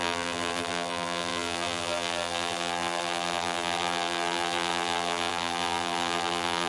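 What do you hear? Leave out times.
Gallis 310B coal-mine roof bolter running, its dust-suction blower giving a loud, steady rushing noise over a low hum.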